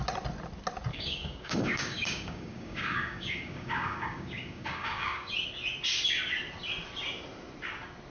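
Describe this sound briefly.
Small birds chirping and twittering over and over.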